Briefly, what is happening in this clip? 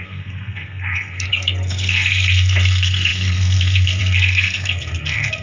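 Samosas deep-frying in hot ghee.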